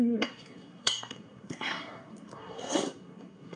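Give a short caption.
A person eating soup from a metal spoon.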